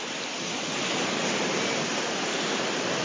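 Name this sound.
ocean waves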